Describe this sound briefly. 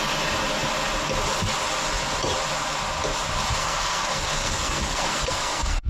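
Food sizzling in a hot pan: a steady frying hiss with a few sharp clicks of a stirring utensil.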